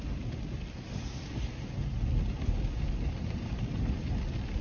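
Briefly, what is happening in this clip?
Car driving in the rain, heard from inside the cabin: a steady low road and engine rumble with a hiss of rain and wet tyres.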